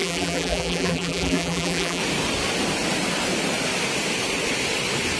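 Steady rushing noise of strong storm wind and rough, still-high waves, with wind hitting the microphone.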